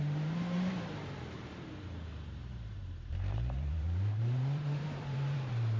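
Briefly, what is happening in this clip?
Toyota LandCruiser 80 series engine revving up and down as it climbs a steep, rutted hill.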